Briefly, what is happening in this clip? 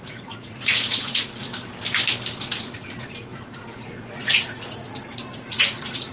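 Water poured from a plastic bath dipper splashing over a person's body and onto the floor, in several separate pours.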